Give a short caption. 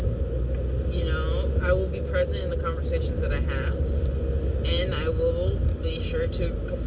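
Steady low road and engine rumble inside a moving car's cabin, with a woman's voice talking over it.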